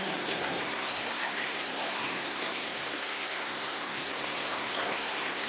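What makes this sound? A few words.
falling water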